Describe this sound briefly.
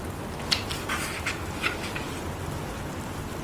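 Steady rain falling.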